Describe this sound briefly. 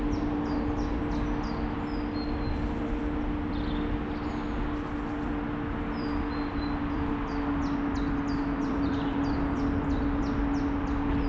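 Steady hum and rumble of a car driving at an even pace.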